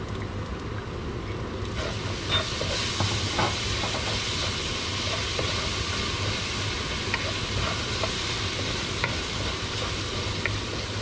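Rice sautéing in a hot frying pan, stirred with a wooden spoon: a steady sizzle that gets louder about one and a half seconds in, when the fish sauce goes onto the rice, with small scrapes and clicks of the spoon through the grains.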